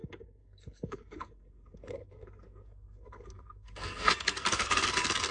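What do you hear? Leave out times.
Tool scraping and clicking against a bolt head.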